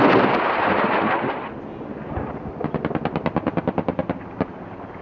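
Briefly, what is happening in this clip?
Automatic machine-gun fire in long bursts.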